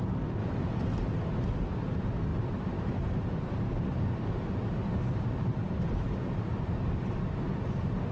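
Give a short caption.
Steady low rumble of a car cruising at highway speed, heard from inside the cabin: tyre and road noise.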